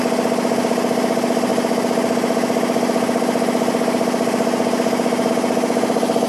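Miyano Kira KSV-35 vertical machining centre machining under flood coolant: a steady mechanical drone with a rapid, even pulsing.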